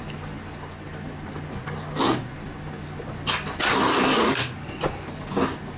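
Someone eating noisily from a bowl: a few short slurps, with a louder, longer slurp about three and a half seconds in.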